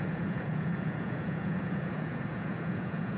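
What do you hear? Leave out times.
Steady running noise heard inside the passenger cabin of an E4 series Max double-deck Shinkansen travelling at speed: an even low rumble with a hiss above it.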